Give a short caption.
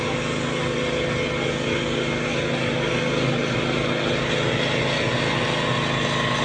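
A steady mechanical drone made of several steady pitched tones, slowly growing a little louder.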